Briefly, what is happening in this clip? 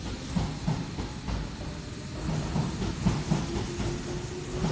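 Tobu 70000 series electric train accelerating away from a station: its traction motors whine, rising in pitch, while its wheels clack over rail joints faster and faster. The sound grows steadily louder as the cars pass.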